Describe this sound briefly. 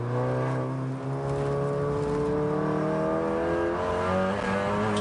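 A Volkswagen Golf R's turbocharged four-cylinder engine accelerating hard, heard from inside the cabin.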